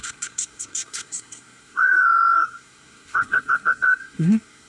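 Quick light patter of small scurrying feet, about six ticks a second, then a man whistling twice: one note that rises and is held steady, then another that rises and breaks into a quick warble. A short low vocal murmur follows near the end.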